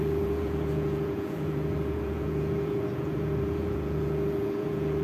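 Steady low mechanical hum with a constant tone, under which a lower tone swells and drops out about once a second.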